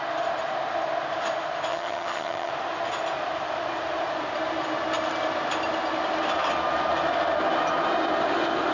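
Logset 5F GT forwarder driving slowly up to and past at close range: a steady diesel engine drone with frequent metallic clanks and rattles of tracks and frame, getting louder as it nears and loudest about two-thirds of the way through.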